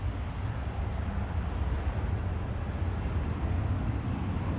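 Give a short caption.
Airliner jet engine noise.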